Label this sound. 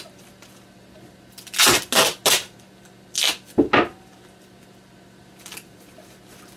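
duct tape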